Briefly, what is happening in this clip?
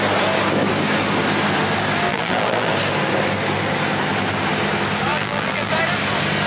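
Several performance car engines running at idle as the cars creep past at low speed, a steady low drone, with people talking over it.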